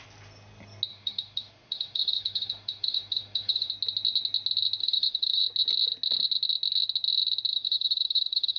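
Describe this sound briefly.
Geiger counter speaker clicking so fast that the clicks run together into a dense, crackling buzz. This is a very high count rate, which puts the needle off scale on the low range, from orange Fiestaware with uranium in its glaze.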